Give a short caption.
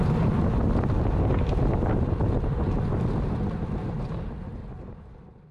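Wind buffeting the microphone of a camera on a road bike moving at about 20 mph.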